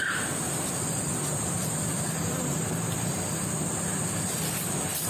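Steady high-pitched drone of forest insects, with a short louder sound about a third of a second in and a few faint clicks near the end.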